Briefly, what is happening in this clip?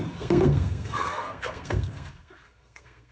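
A man getting up and out of a full bubble bath: bath water splashing and sloshing, with knocks against the tub.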